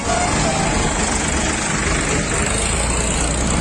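Diesel farm tractors and trucks running close by in slow, dense convoy traffic, a steady engine noise, with a short horn toot about half a second in.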